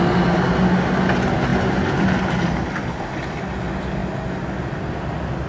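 Scania R560's V8 diesel engine pulling a loaded semi-trailer away at low speed. Its low engine note is loudest at first and drops off about three seconds in as the truck moves away.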